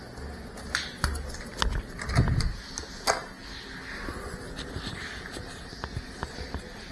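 Handling noise of a small action camera being picked up: a cluster of knocks, clicks and low thuds on its microphone over about two seconds, followed by faint scattered ticks.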